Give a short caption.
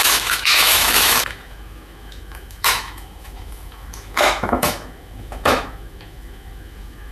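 Plastic food packaging rustling and crinkling in several bursts as a bag and a plastic olive tub are handled and opened.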